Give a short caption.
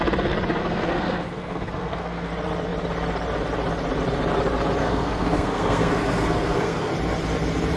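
Helicopter flying overhead.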